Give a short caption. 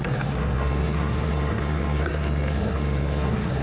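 A vehicle engine running steadily, a constant low drone that holds the same pitch throughout.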